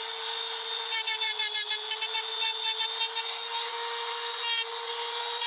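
Handheld electric rotary engraving tool running with a steady whine while its pointed bit grinds lines into a dark stone slab, with a hissing scratch from the cutting.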